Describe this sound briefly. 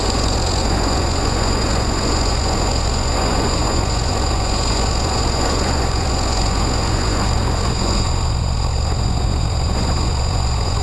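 Align T-Rex 600 electric RC helicopter in flight, heard close up from its own canopy: a steady hum from the rotor and drivetrain with a high, even electric-motor whine over it, running on a 6S battery.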